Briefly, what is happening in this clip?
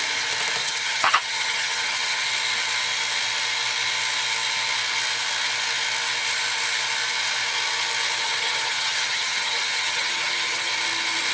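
Electric arc welding on a steel workpiece.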